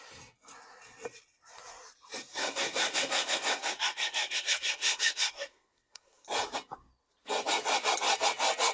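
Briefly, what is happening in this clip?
A Type 4 engine cylinder being lapped by hand onto its cylinder head with rubbing compound.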